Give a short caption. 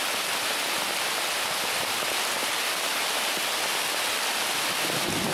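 Heavy rain pouring down steadily.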